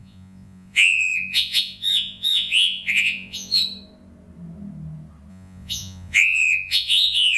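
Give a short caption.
Orange-headed thrush singing.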